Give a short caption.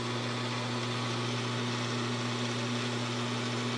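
Metal lathe running steadily with a small part spinning in its chuck. It makes a constant low hum over an even hiss.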